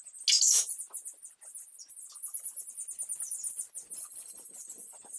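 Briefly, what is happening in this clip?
Aerosol spray-paint can (rattle can) spraying in hissing bursts.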